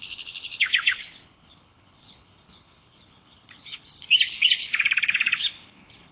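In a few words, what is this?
bird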